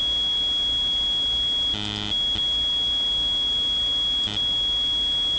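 A faint, steady high-pitched whine, with a short buzz about one and a half seconds in.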